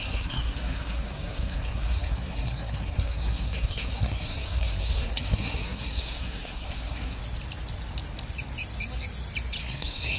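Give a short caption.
Outdoor ambience: a steady low rumble of wind on the microphone.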